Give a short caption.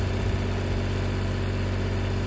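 Mini excavator's diesel engine running steadily.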